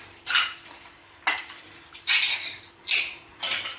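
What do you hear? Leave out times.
Several cats eating wet cat food from plastic trays: many quick wet chewing and licking clicks.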